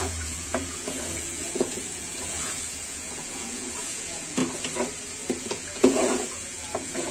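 Metal spoon scraping and knocking against a metal pan as thick chicken-and-potato curry is stirred, in irregular strokes, the loudest a little past the middle and near the end, over a steady high sizzle from the pan. This is the bhuna (koshano) stage, the spiced chicken frying down until the oil separates.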